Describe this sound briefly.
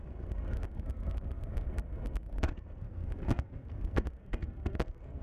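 Fireworks finale barrage.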